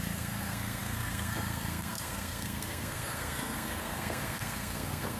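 Small engine running at a steady pitch, with a couple of short clicks.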